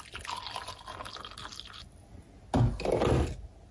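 Coffee pouring from a glass carafe into a mug, a soft trickling pour that stops about two seconds in. About a second later comes a short clatter of knocks, louder than the pour.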